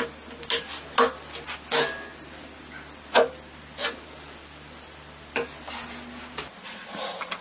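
Six or so sharp clicks and taps of small objects being handled, the loudest about one and a half seconds in, over a faint low hum that stops about two-thirds of the way through.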